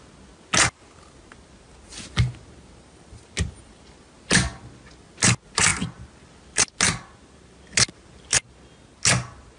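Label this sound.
slime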